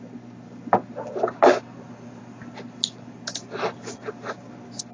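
Scattered clicks from a computer mouse and keyboard: two louder clicks about a second in, then a run of light taps, over a faint steady hum.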